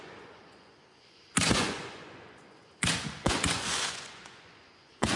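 World Class Excalibur 4-inch canister shells firing and bursting: five sharp reports, a single one, then two pairs about half a second apart, each fading away over a second or so.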